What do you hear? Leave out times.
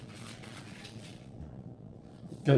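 Kitchen handling sounds.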